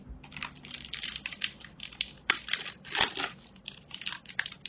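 Foil Pokémon booster pack wrapper crinkling as it is handled and torn open: a dense run of sharp, irregular crackles, loudest about three seconds in.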